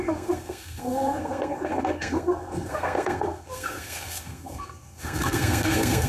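Chickens clucking in short calls, with sharp clicks and a louder rustling stretch near the end as eggs are handled in a straw-filled nest box.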